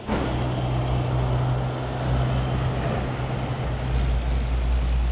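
Steady rushing of water over a small river falls, with a steady low hum underneath; it starts suddenly about a third of a second in.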